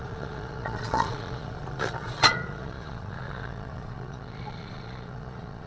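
Tow truck engine running steadily at idle, with a few metal clinks from the hook and rigging being handled; the loudest is a sharp, briefly ringing clink about two and a half seconds in.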